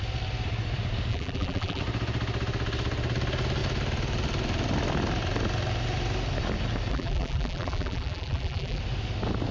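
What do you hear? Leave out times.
Kawasaki Vulcan 500 motorcycle's parallel-twin engine running under way.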